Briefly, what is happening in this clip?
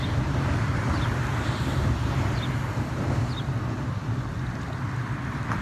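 NJ Transit electric push-pull passenger train of multilevel coaches rumbling steadily across a steel trestle bridge, with scattered sharp clacks from the wheels over the rail joints.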